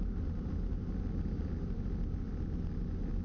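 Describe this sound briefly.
Van driving along a road, heard from inside the cabin: a steady low road and engine rumble with a few light clicks.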